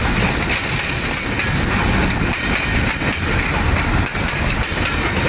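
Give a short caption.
Freight train wagons rolling past close by, their steel wheels clattering over the rails in a steady, continuous rumble.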